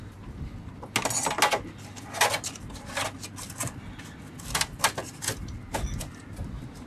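Irregular knocks, clunks and short clatters as hoses and parts of a manual bilge pump are handled at an open cockpit hatch, over a steady low hum.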